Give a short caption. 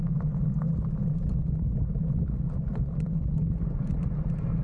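Riding noise from a handlebar-mounted camera on a trail: a steady low rumble with frequent small clicks and rattles as the handlebars bounce over the rough ground.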